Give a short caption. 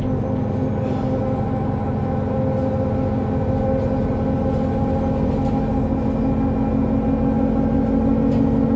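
Solaris Urbino 18 III articulated bus's Euro 6 diesel engine running steadily with a humming drone and a faint high whine.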